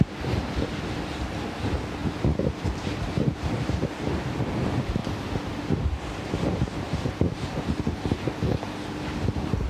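Whiteboard duster rubbing across a whiteboard in many quick, irregular scrubbing strokes as the board is wiped clean. A faint steady hum runs underneath.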